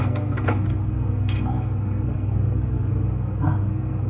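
Steady low mechanical hum, with a few light metallic clicks in the first second and a half as the stainless steel frying pan is moved on the gas stove's cast grate.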